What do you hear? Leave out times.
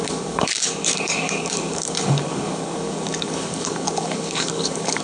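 King crab leg shell cracking and snapping in short, irregular clicks as it is pulled apart and peeled by hand.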